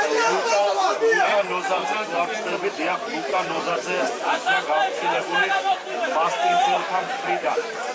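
Speech: several voices talking, overlapping one another.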